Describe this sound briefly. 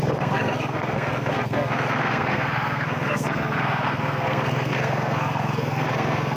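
Motorcycle engine running steadily under way, with wind and road rattle over it.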